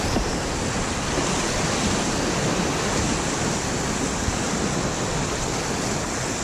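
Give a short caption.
Steady rush of river whitewater churning around a kayak, heard close up, with wind buffeting the microphone.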